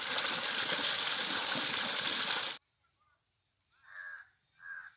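Water gushing out in a strong jet into a channel, a loud steady rush that cuts off suddenly a little over halfway through. Then two crow caws, a little under a second apart, near the end.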